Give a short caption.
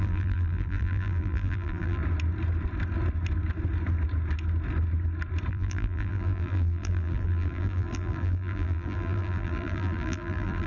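Steady, loud low rumble of a road bike riding on pavement, picked up by a GoPro Hero 2 mounted on the seat post: wind and road vibration on the camera.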